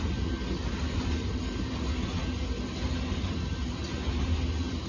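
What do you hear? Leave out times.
Freight train of gravel hopper cars rolling steadily past a grade crossing: a continuous low rumble and rattle of steel wheels on the rails.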